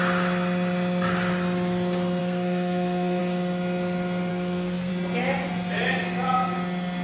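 Steady electrical hum with several fixed overtones, with a brief hiss early on and a short vocal sound about five and a half seconds in.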